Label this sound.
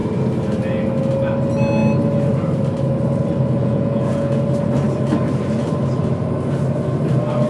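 bus engine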